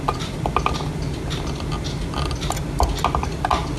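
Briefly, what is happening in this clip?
Scattered small clicks and taps of a screwdriver working at a tiny screw inside a wooden cuckoo clock case, metal on wood and metal.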